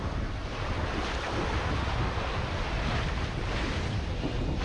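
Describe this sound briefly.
Rough sea rushing and breaking along a sailing ship's hull, with wind buffeting the microphone.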